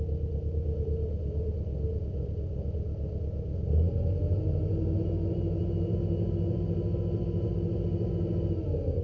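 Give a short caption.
Service truck's engine running at a steady idle.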